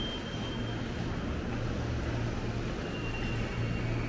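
Train station concourse ambience: a steady low hum and rumble, with two faint thin high tones, one near the start and one about three seconds in.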